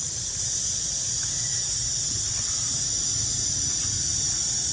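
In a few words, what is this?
insects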